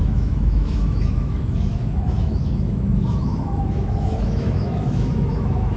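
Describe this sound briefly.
Small birds chirping, short high calls again and again, over a steady low rumble of outdoor ambience.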